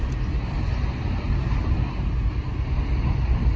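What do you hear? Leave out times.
Steady engine and road noise inside the cabin of a moving car, with tyres running on a wet road.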